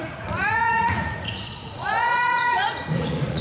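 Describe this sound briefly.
Basketball game in a gym: a ball dribbling on the hardwood court, with several short rising sneaker squeaks and spectators' voices echoing in the hall.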